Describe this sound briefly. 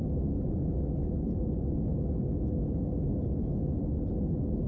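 Steady, loud in-flight cabin noise of an Airbus A321-231: the low, even rumble of its IAE V2500 turbofan engines and the rush of air over the fuselage, heard through the cabin wall, with a faint steady hum running through it.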